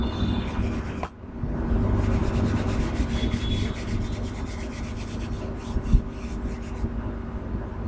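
Felt chalk duster wiped back and forth across a small chalkboard, a dense scrubbing run of rapid strokes lasting several seconds and then stopping, with one sharp knock near the end. A steady low hum sits underneath.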